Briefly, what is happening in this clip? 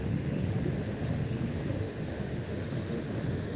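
Steady wash of sea surf churning against the rocks below, with wind rumbling on the microphone.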